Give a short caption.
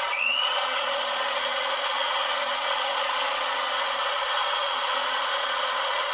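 Jakmister 600-watt handheld electric air blower running at full power, a steady rush of air with a high motor whine as it blows against loose soil.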